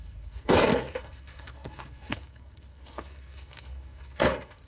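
Two chunks of wooden log dropped into a metal wheelbarrow, each landing with a loud bang: the first about half a second in, with a short rattling tail, the second near the end.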